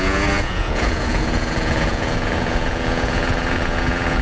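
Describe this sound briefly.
Yamaha RX-King's two-stroke single-cylinder engine heard from the rider's seat, accelerating: its note climbs in pitch and drops at each of several gear changes.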